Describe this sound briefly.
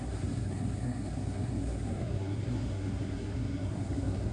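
A boat's engine running steadily, a low even drone that holds at one pitch.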